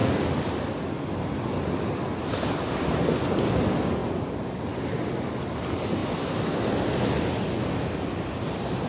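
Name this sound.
ocean waves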